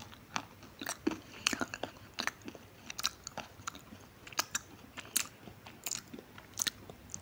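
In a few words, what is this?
chewing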